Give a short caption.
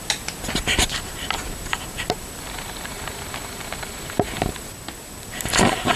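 Small clicks, taps and rustles of hands working on the plastic screen bezel of an Asus Eee PC 1005HA netbook, taking out its screws and their little rubber covers.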